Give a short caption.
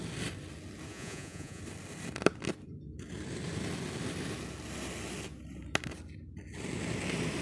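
Stainless-steel knife slicing down through packed kinetic sand: a grainy crunching and crumbling, broken by several short pauses, with a few sharp clicks.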